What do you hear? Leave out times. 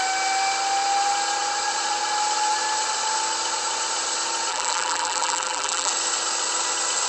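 Sound decoder of an H0 model DB class 216 diesel locomotive playing the recorded diesel engine sound through its small on-board speaker as the model moves off and runs slowly.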